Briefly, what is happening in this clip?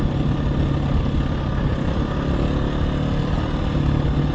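Onboard sound of a KTM 350 EXC-F four-stroke single-cylinder dirt bike running along a trail.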